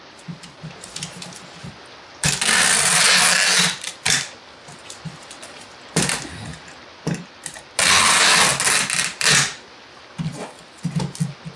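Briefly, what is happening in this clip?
Packing tape being pulled off a handheld tape-gun dispenser onto a cardboard box.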